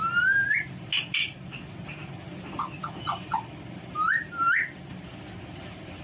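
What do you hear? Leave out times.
Alexandrine parakeet whistling and calling.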